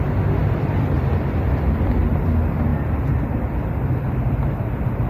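A car engine idling steadily, a low rumble.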